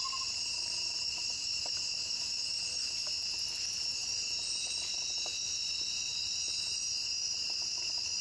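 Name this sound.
owl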